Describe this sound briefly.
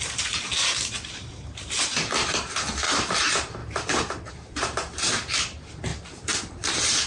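Fresh corn being husked by hand: repeated dry ripping and rustling as the green husks are torn and pulled off the ears, with an occasional knock.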